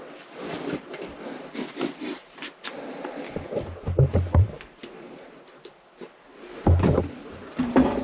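Footsteps scuffing and crunching on loose rock in a mine working, with irregular knocks and a few heavier thumps about four and six and a half seconds in.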